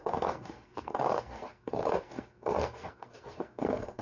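Scissors snipping through the edge of a diamond painting canvas to trim off excess, about five cuts roughly a second apart.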